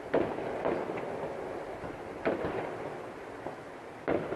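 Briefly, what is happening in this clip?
Fireworks going off: about twenty sharp bangs at irregular spacing, many in quick pairs, each trailing off in an echo.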